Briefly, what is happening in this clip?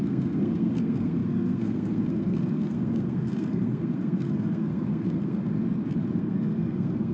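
Loud, steady cabin noise of a Boeing 737's jet engines at takeoff power, heard from a seat over the wing as the airliner finishes its takeoff roll, lifts off and climbs.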